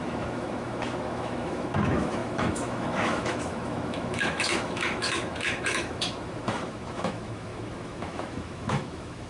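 Ceiling fan running with a steady hum. A sharp knock comes about two seconds in, then a quick run of small metallic clicks and rattles as a hand works the pull chain at the switch housing, and another knock near the end.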